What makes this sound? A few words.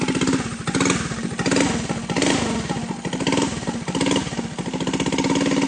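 scooter engine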